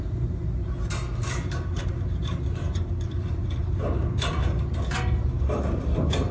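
Scattered light clicks and ticks as a plastic zip tie is worked into a metal wire mesh grille, over a steady low hum.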